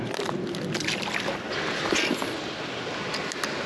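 Water sloshing with a few small splashes at a rocky lake shore as a just-caught crappie is let back into the water, with handling noise in between.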